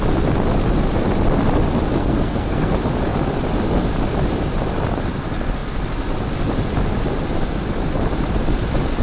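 Moving vehicle's engine and tyre noise, with wind buffeting a microphone held outside the window: a loud, steady, rough rumble.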